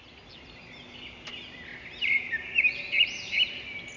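Birds chirping: a fast series of short, rising and arching chirps that fades in and grows louder from about two seconds in.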